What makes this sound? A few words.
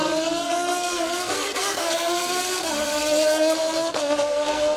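motorcycle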